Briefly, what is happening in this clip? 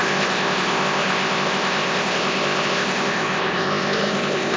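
Paramotor engine and propeller of a powered paraglider running steadily at climbing power in flight: an even drone over a fine hiss.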